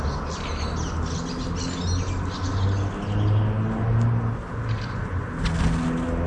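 Small songbirds chirping in short, high calls, clustered in the first couple of seconds and again near the end, over a louder low hum that shifts pitch in steps.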